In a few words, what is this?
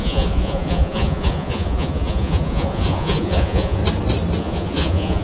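sieve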